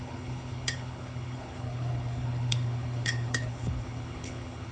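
Metal spoon clinking against a glass jar as cotton balls are stirred and pushed down into the acid mix, about six light clinks at irregular intervals, over a steady low hum.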